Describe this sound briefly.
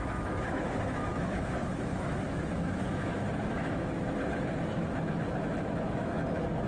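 Heavy coal-haul truck with a dump trailer driving on a wet dirt road: loud, steady engine and tyre noise.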